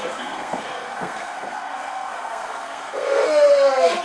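Steady crowd noise from a televised baseball game. About three seconds in, a single drawn-out voice with a slightly falling pitch comes in, louder than the crowd.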